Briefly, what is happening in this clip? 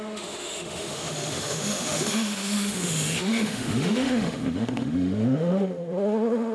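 R5 rally cars' turbocharged four-cylinder engines revving hard on a gravel stage, the engine note climbing and dropping again and again through gear changes and braking. The sound cuts abruptly between several passes.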